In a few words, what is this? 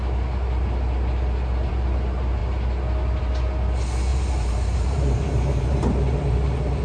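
diesel railcar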